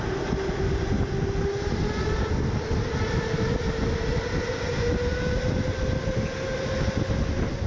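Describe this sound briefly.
Electric go-kart motor whine rising and falling in pitch with speed over a steady low rumble from the kart.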